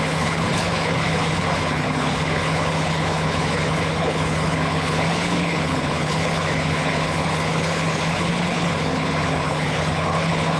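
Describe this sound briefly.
Caterpillar 375 excavator's diesel engine running steadily under load as it works rock.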